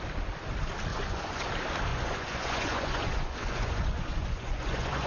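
Wind buffeting the microphone in a low rumble, over choppy lake water washing around a canoe being paddled through chop and whitecaps.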